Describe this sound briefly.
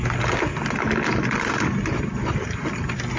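Snack-eating sounds: irregular crunching and crinkling of a snack wrapper, over a steady low hum.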